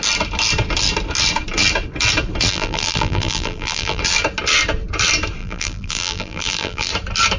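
Ratcheting box-end wrench clicking as a bolt is tightened with quick short swings, a burst of ratchet clicks on each back-stroke at about three a second.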